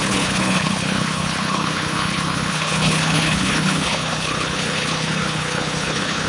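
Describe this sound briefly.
Small petrol engine of a Titan PowrLiner 3500 airless line striper running steadily, driving its diaphragm paint pump.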